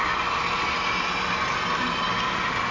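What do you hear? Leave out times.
HO scale model diesel locomotives pulling a container train, the running noise of their motors, gears and wheels on the track fading steadily as the train moves away.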